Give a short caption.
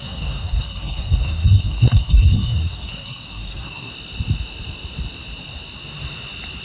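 Steady chorus of crickets and other insects, a high-pitched drone sounding at several pitches at once.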